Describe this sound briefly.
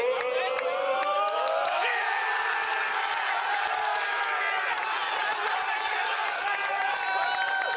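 Crowd of players and supporters cheering and shouting together, many voices at once.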